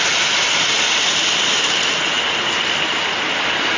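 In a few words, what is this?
rain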